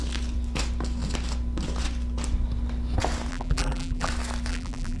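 Small plastic zip bags of diamond-painting drills crinkling and rustling as they are picked through by hand, in several short rustles, over a faint steady hum.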